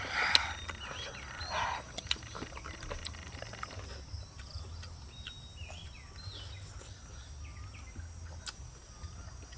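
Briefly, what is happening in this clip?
Outdoor ambience.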